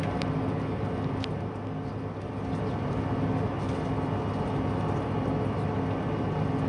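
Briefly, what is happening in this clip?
Cabin noise of a Bombardier CRJ700 regional jet just after takeoff: its rear-mounted GE CF34 turbofans give a loud, steady engine noise with a constant hum, heard from inside the passenger cabin.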